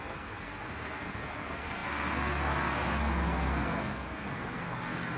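A road vehicle passing by, its low rumble swelling about one and a half seconds in and fading away a couple of seconds later, over a steady background of traffic noise.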